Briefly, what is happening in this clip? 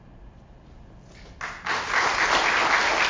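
Audience applause after a short hush.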